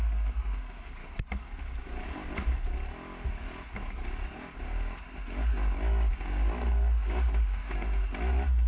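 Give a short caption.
Dirt bike engine revving up and dropping off again and again as it is ridden hard along a trail, under heavy low wind rumble on the microphone. Loose rattles and knocks from the bike.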